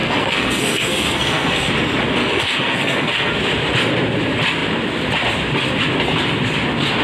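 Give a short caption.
A train running at speed, heard from its open doorway: a steady rumble with wheels clicking and clattering over rail joints.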